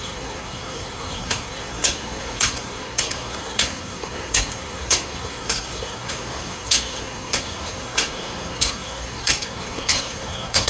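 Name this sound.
hoe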